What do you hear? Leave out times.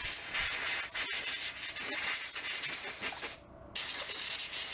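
Compressed-air blow gun blasting air through a small carburetor part to clean out a blockage. A loud steady hiss in two blasts.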